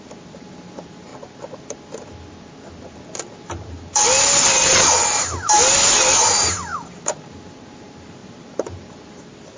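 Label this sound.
power drill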